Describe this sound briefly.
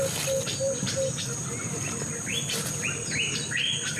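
Outdoor chorus of birds and insects.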